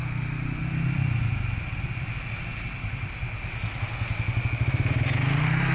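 A vehicle engine running with a fast, even pulse, growing louder over the last two seconds.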